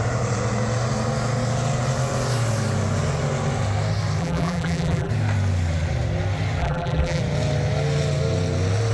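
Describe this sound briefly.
Pure Stock dirt-track race cars' engines running as they circle the oval, a loud, steady drone whose pitch wavers slightly up and down.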